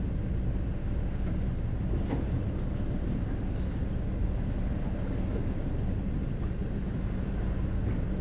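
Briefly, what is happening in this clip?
Steady rumble of wind buffeting the microphone on a small boat at sea, with a boat engine's hum running steadily underneath.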